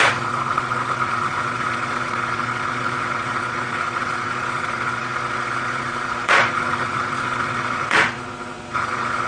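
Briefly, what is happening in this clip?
A water-filled CRT electron gun under AC mains voltage hums steadily as current flows through the water, broken by about a dozen sharp pops and bangs.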